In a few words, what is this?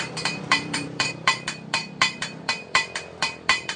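hammer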